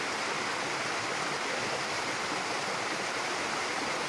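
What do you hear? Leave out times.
Waterfall cascading down stepped rock ledges into a pool: a steady rush of falling water.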